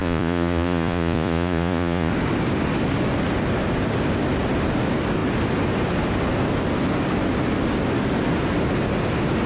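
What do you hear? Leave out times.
Steady engine and airflow noise inside the cabin of a Cessna T310R twin in flight.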